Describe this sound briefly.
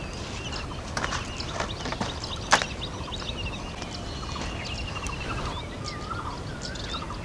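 Small birds chirping and calling over farmland, with scattered sharp clicks and rustles as a sickle cuts bottle gourd vine tips.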